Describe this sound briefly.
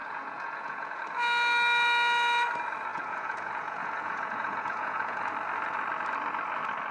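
DCC sound decoder in a model Class 03 diesel shunter, playing through the model's small speaker: the diesel engine running steadily.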